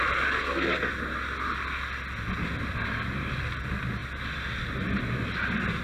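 Fire hose handline nozzle flowing water into a burning shed: a steady rushing hiss.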